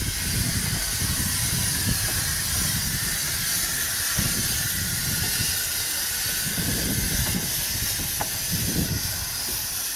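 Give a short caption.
Quarry Hunslet narrow-gauge saddle-tank steam locomotive standing with a steady hiss of escaping steam.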